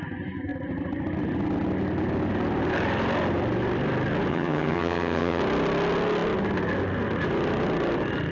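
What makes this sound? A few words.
traffic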